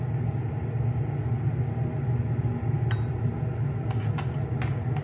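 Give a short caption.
Steady low hum of a running machine.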